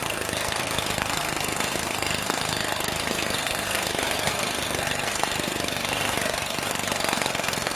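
Pneumatic impact wrench hammering steadily on a sacrificial lug nut, pulling a new lug stud through a truck's front wheel hub until it seats.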